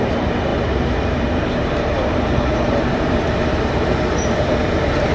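BelAZ 75710 mining dump truck running as it drives, its twin MTU 16-cylinder diesel engines making a steady, even drone.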